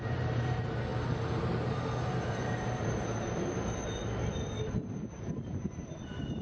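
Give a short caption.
Steel-wheeled passenger cars rolling past close by at low speed, a steady rumble of wheels on rail with rail-joint clatter and short high wheel squeals on the curve.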